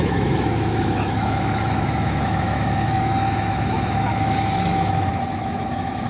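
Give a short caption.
Heavy diesel engines of a concrete transit mixer truck and a crane running steadily.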